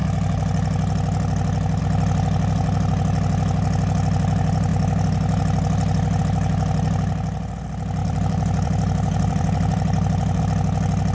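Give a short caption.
A turbocharged Chevy Camaro Pro Mod drag car's engine idles loudly and steadily.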